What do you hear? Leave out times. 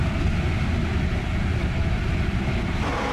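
Steady running noise of a moving passenger train heard from inside the coach: a continuous rumble of wheels on rail.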